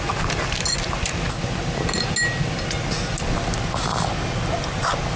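Close-up eating sounds: chewing Maltesers and slurping milk off a metal spoon, with a few sharp clicks, such as the spoon against the glass bowl.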